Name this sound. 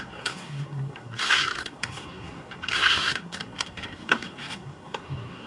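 tape runner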